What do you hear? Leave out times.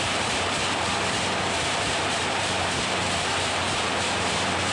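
Automatic wire nail making machine running: a loud, steady, dense mechanical clatter that does not let up.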